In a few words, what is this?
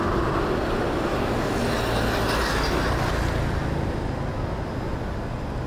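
traffic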